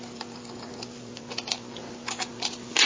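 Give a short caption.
Scattered small metallic clicks and clinks of an Allen key working socket-head cap screws out of an aluminium pneumatic fixture, with the loosened screws and metal parts being set down. A faint steady hum runs underneath.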